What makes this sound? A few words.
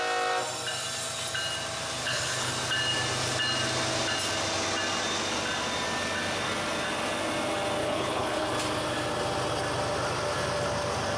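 train horn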